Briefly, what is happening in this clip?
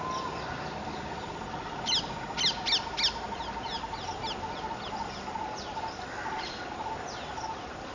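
Crows cawing, a few separate loud caws spread over the stretch, over a busy background of small birds chirping.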